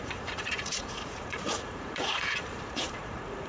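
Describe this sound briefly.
Flat metal kebab skewers clinking and scraping against an aluminium serving tray as grilled tomatoes, eggplants and potatoes are pushed off them.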